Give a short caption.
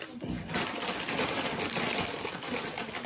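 Plastic bag of shredded cheese crinkling and rustling as the cheese is shaken out onto a pizza, a dense run of small rapid ticks.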